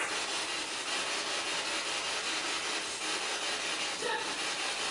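Spirit box sweeping through radio stations: steady radio static, with a brief voice-like fragment about four seconds in that the investigators read as the word 'Jump'.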